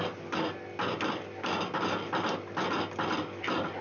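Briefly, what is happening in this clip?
Wooden spatula stirring and scraping against a metal kadai, working a thickening, gel-like cornflour and sugar mixture for halwa.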